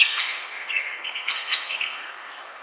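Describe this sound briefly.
Birds chirping and singing, many calls overlapping.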